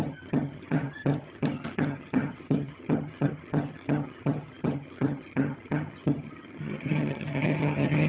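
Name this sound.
mortar and pestle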